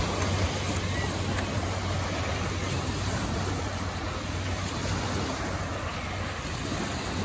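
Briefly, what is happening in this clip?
Small lake waves lapping on a pebble shore, an even wash of water noise with a steady low hum underneath.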